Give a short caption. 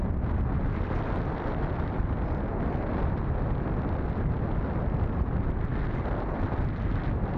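Loud, steady rush of air buffeting the microphone of a camera mounted on a PZ Radian sailplane in flight, driven by high winds at altitude.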